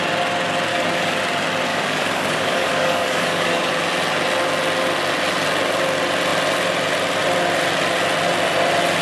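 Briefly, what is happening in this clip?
Sperry New Holland Model 1880 self-propelled forage harvester running under load as it chops corn, a steady engine and machine drone.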